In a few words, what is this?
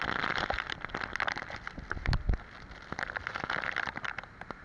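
rain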